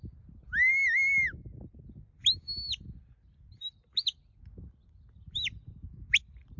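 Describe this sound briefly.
Shepherd's whistle commands to a working sheepdog: a long series of short, sharp whistled notes, mostly high and arched, with a few lower warbling notes among them.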